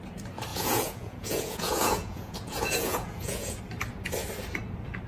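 Two people slurping noodles from bowls of broth, with several loud, rasping slurps coming about one a second.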